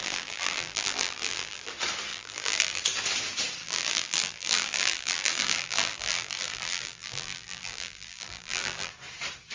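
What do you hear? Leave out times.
Sheet of adhesive paper crackling and rustling as a cat stuck to it scrambles and runs, its paws peeling off the sticky surface.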